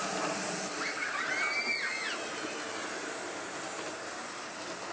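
Miniature live-steam C58 locomotive running with riders aboard, its steam hissing steadily. A brief high call rises and falls about a second in.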